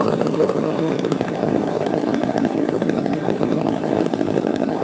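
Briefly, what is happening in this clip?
Two-stroke chainsaw engine, bar and chain removed, idling steadily.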